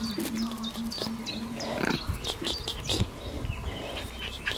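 Four-week-old Shiba Inu puppies vocalising and sniffing as they nose at a hand: a low, steady note held for about a second and a half near the start, then short snuffles and clicks, with scattered high chirps.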